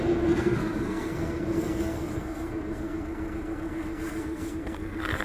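A 2018 Chevrolet Cruze's 1.4-litre turbocharged four-cylinder engine idling with a misfire, because the cylinder 1 fuel injector is not firing.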